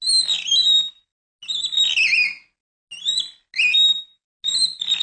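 A series of about seven short, high-pitched chirps, each falling in pitch, with brief gaps between them.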